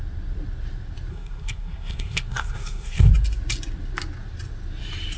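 Small clicks and taps of a router circuit board being handled and a SIM tray worked into its port, with one loud knock about three seconds in as the board is moved on the bench.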